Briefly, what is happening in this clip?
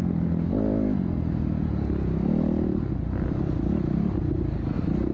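Onboard sound of a dirt bike engine ridden hard, its pitch rising and falling over and over with the throttle and gear changes.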